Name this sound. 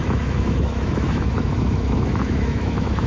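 engine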